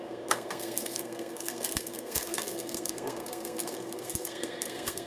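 Shrink-wrap plastic being peeled off a Blu-ray case: dense crinkling and crackling with scattered sharp clicks, starting about half a second in.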